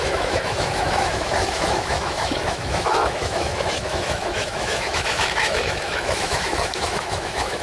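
St. Bernard dogs panting over steady outdoor noise, with one brief louder sound about two and a half seconds in.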